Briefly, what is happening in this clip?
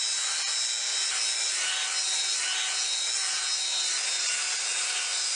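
Handheld DeWalt power sander with a sanding disc running against a debarked log post, a steady high whine over the scratch of abrasive on wood.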